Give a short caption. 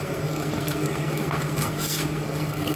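Soft mouth sounds of a person eating, chewing and sucking meat off a chicken bone.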